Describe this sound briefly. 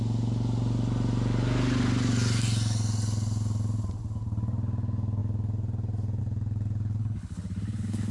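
Quad bike engine running as it drives by over rough grass, swelling louder each time it comes close, with the sound jumping abruptly a few times.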